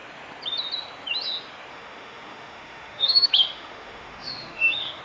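Male narcissus flycatcher singing: about five short phrases of clear whistled notes, several of them sliding up or down in pitch, over a steady background hiss.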